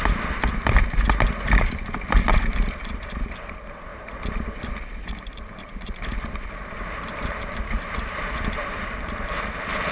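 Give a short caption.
Mountain bike descending a dirt singletrack, heard from a camera on the rider: wind buffeting the microphone as a low rumble, tyres rolling over dirt and loose stones, and sharp knocks and rattles from the bike now and then as it hits bumps.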